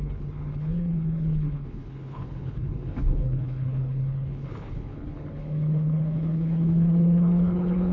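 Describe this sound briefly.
2001 Mazda MX-5 1.8's four-cylinder engine driven hard on track.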